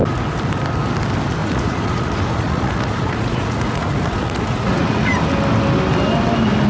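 Steady outdoor city background noise, a low even rumble, after a brief loud burst at the very start.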